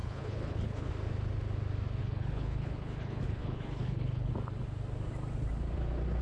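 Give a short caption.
Wind buffeting the microphone over the steady low hum of a motorbike engine, riding along at an even pace.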